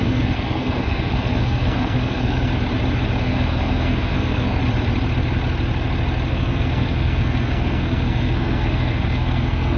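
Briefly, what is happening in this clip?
Diesel engine of a truck-mounted crane idling steadily.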